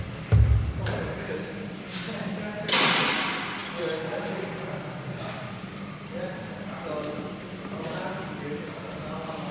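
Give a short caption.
Weight plates knocking against a heavily loaded bench-press barbell as it is loaded.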